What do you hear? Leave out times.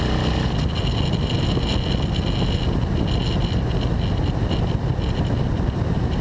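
Touring motorcycle engine accelerating through the gears.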